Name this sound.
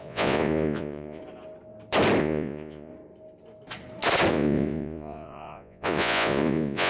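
gunfire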